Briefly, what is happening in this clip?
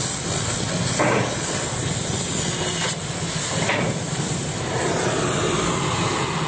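Oxy-fuel gas cutting torch hissing steadily as it cuts through thick steel plate.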